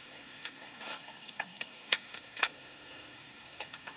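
A string of sharp clicks and light knocks from a wooden jig and metal hold-down clamps being handled on the table-saw top, the loudest about two seconds in and a few faint ticks near the end, over a faint steady hum.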